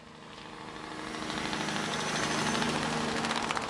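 Tractor engine running steadily, growing louder over the first two seconds or so.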